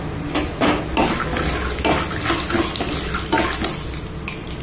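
Mustard seeds, chana dal and peanuts frying in hot oil in a non-stick kadai: a steady faint sizzle with scattered sharp pops and clicks. A spatula stirs through them near the end.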